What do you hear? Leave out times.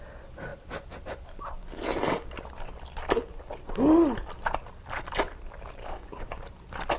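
Close-miked eating: glass noodles from spicy beef soup being slurped and chewed in short bursts, with a few sharp clicks.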